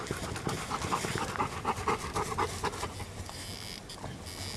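Dog panting in quick, even breaths, about four to five a second, easing off after about three seconds.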